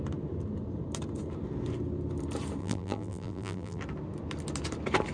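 Clear plastic cash-envelope pouches in a ring binder being leafed through and handled, giving scattered light clicks and crinkles, a little louder about two and a half seconds in and again near the end, over a low steady hum.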